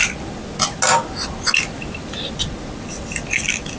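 Hard plastic parts of a Transformers Legacy United Voyager Class Motormaster action figure clicking and snapping as it is handled and posed. One sharp click comes right at the start, a few more follow within the first two seconds, and then lighter ticks.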